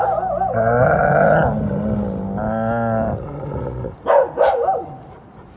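Dogs squabbling over a raw pig's head: long, wavering growl-whines that rise and fall, a pause, another short one, then two short sharp yips about four seconds in.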